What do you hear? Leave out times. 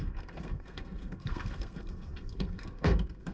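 Fishing reel being cranked, a rapid run of small clicks and ticks, as a hooked string of mackerel on feathers is wound in, over a low rumble.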